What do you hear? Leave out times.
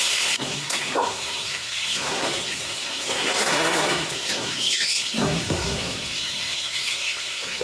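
Lobster halves sizzling in hot oil in a frying pan on a gas stove, the meat still wet and spattering, with a couple of sharp utensil knocks.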